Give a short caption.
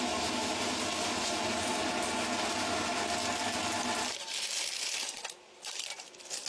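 Clicking and rattling of small hard parts.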